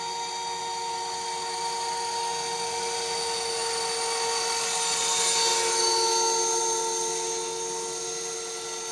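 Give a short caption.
Align T-Rex 450 electric radio-controlled helicopter in flight: a steady high whine from its motor, gears and rotor.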